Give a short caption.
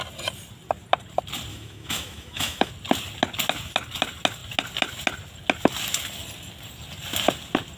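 Machete chopping bamboo.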